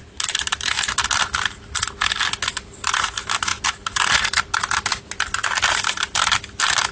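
Resin-cast, knight-shaped 2x2 twisty puzzle being turned by hand: its pieces click and clack in quick, irregular taps as the layers are twisted.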